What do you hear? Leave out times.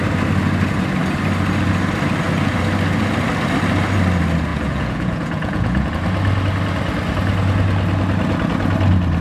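Two-wheel walking tractor's diesel engine running steadily under load, its pitch rising and falling several times as the throttle changes.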